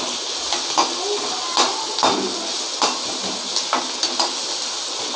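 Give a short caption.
Chopped onions sizzling in hot oil in a kadai, with a perforated metal ladle scraping and tapping against the pan as they are stirred.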